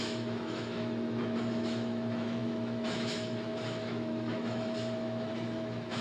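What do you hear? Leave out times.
Plunger-type milk homogenizer running.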